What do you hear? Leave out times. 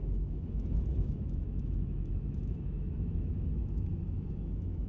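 Car driving along a wet road, heard from inside the cabin: a steady low rumble of engine and tyres on wet tarmac, with a faint hiss.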